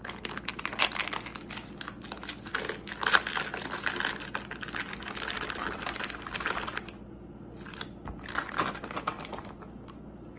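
Foil wrapper of a block of cream cheese crinkling and crackling as it is peeled back and the block is squeezed out into a mixing bowl. Crinkling runs for about seven seconds, then one shorter burst of crackling comes near the end.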